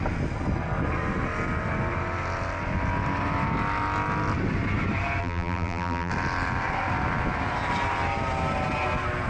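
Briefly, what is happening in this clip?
MotoGP race bikes' 1000 cc four-cylinder engines running at speed around the circuit, several engine notes rising and falling as the bikes accelerate, change gear and brake. A gusty low rumble of wind on the microphone runs underneath.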